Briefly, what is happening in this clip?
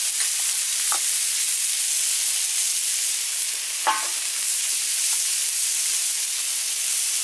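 Smashed 80/20 beef burger patties sizzling on a hot griddle plate over charcoal, a steady hiss.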